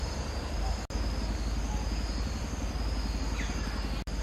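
Insects droning steadily in a high, even pitch over a low steady rumble, with a faint falling chirp about three and a half seconds in. The sound drops out for an instant about a second in and again just past four seconds.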